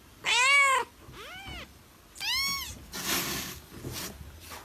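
A young kitten mewing three times: short, high mews that each rise and fall, the first the loudest. A brief rustling noise follows, about three seconds in.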